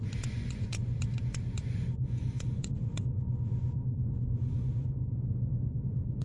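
A long-nosed utility lighter clicked repeatedly, a run of sharp clicks, then short hisses as its flame is held to a firework fuse, over a steady low hum. A louder rush of hiss comes near the end.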